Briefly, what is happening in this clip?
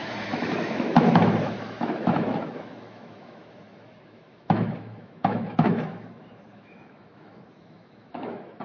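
Fireworks bursting in the air.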